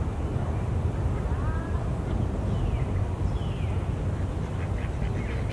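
Mallard ducks quacking on a pond. Near the end comes a burst of splashing and wing flapping as a duck takes off from the water.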